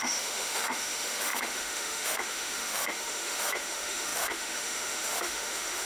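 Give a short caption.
Knife chopping vegetables on a wooden cutting board.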